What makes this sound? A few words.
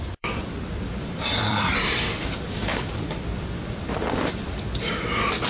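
nose blowing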